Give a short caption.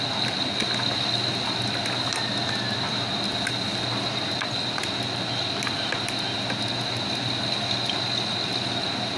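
A metal serving spoon clicking lightly against glass bowls a dozen or so times as chopped fruit salad is spooned from a mixing bowl into a cut-glass serving bowl, over a steady background hum with a thin high whine.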